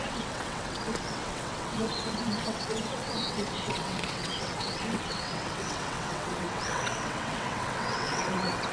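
Small birds chirping, many short high calls scattered throughout, over a steady outdoor background hiss that grows slightly louder over the last few seconds.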